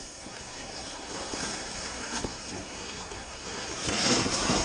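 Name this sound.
waves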